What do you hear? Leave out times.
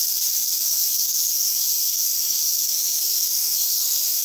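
A steady, high-pitched chorus of insects chirring without a break.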